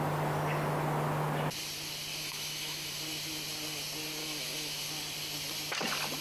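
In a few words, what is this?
bow and arrow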